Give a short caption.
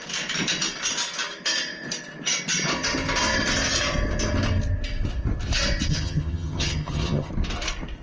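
A chain rattling and clinking against a steel pipe livestock gate as it is unhooked, with irregular metal clanks and scrapes as the gate is moved.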